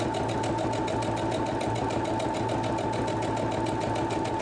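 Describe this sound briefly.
Brother electric sewing machine running steadily, sewing a zigzag stitch.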